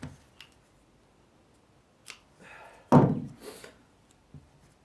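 Handling noises from a roll of foam weatherstripping: small clicks and rustles, then one sharp knock about three seconds in, the loudest sound, followed by a short scraping hiss.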